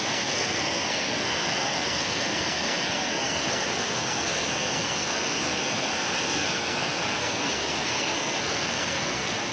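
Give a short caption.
A tall waterfall rushing steadily as it pours onto boulders at its base.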